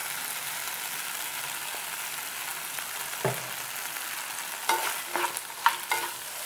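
Beef pieces sizzling in coconut oil in a frying pan, their cooking water fully boiled off so the meat is now frying dry. A spatula scrapes and clicks against the pan a few times in the second half.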